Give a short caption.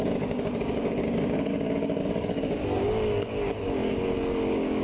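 Dirt bike engine running hard, its pitch rising and falling again and again as the throttle is opened and closed.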